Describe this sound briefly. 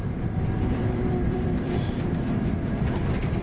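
Scania K310UB bus with its 8.9-litre five-cylinder Scania DC9 diesel and ZF Ecomat automatic running under way: a steady engine drone with road rumble.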